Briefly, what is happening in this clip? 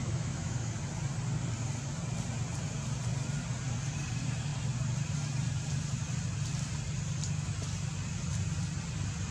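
Steady low rumble with a fainter hiss above it, unchanging throughout.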